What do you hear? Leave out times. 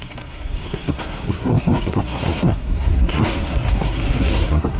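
Mountain bike descending a dirt forest singletrack, heard from a camera on the rider: wind buffeting the microphone and the tyres running over loam, with the bike rattling and knocking over roots and bumps.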